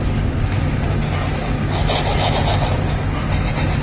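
Pencil scratching on sketchpad paper in a run of short, quick strokes, drawing lines, over a steady low hum.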